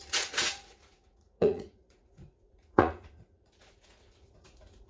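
Glitter-coated adhesive vinyl sheet peeled off a stainless steel tumbler with a short crackling rustle, followed by two sharp knocks on the countertop as things are set down, the first with a brief metallic ring.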